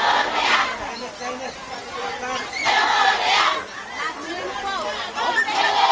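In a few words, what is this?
chanting group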